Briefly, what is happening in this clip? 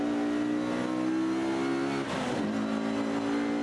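Alfa Romeo racing car's engine running hard under load.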